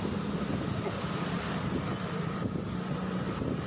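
Motorcycle engine running steadily while riding along a city road in traffic, a constant low drone with road and air noise.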